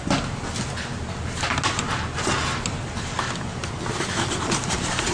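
Hands handling a snowmobile helmet's plastic shell and interior parts: a few light clicks and knocks with soft rustling between them.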